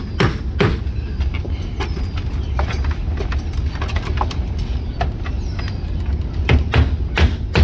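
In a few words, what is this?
hammer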